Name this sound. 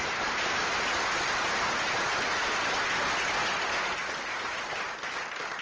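applause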